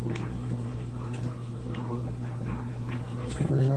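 Steady low hum of a small aquarium filter running, with faint light ticks of water over it. A man's voice starts speaking near the end.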